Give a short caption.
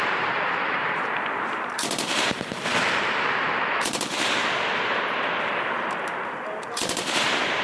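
Belt-fed machine guns, among them the M249 light machine gun, firing about a dozen short bursts of automatic fire. The report lingers between bursts.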